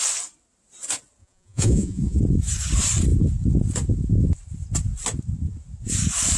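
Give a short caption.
Gloved hands scooping wet cement mortar and pressing and smearing it onto a foundation wall.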